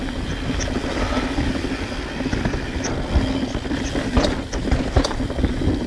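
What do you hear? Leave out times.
Mountain bike riding fast down a dirt and gravel trail: tyres rolling and crunching over the ground, with the bike rattling and clicking over bumps and a heavy low rumble throughout. A steady low hum runs under it.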